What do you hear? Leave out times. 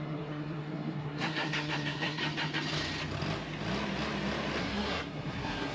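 A vehicle engine running steadily.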